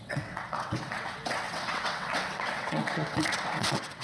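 Audience applauding, a steady patter of many hands.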